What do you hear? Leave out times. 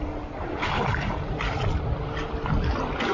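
Shallow seawater washing and sloshing over a flat rock shelf at the water's edge, in irregular surges and splashes.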